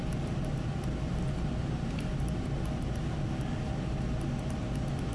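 Steady low room hum of air handling, with faint, scattered high ticks over it.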